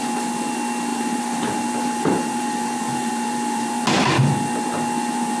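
A kitchen cupboard door shuts with a loud, sharp knock about three and a half seconds in, after a fainter knock, over a steady electrical hum.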